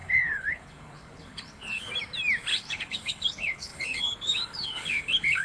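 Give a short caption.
Oriental magpie-robin singing.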